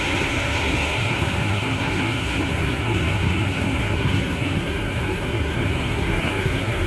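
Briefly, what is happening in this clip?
Boeing 737-800's CFM56 turbofan engines during the landing rollout on a wet, spray-covered runway.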